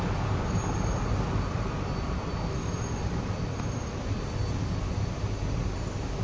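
E2 series Shinkansen passing on the elevated track, a steady low rumble of the train running along the rails.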